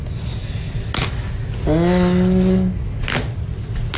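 A few separate sharp clicks, and about two seconds in a short, steady hummed 'mm' from a person lasting about a second.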